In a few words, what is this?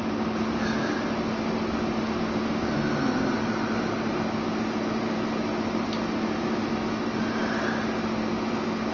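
air conditioner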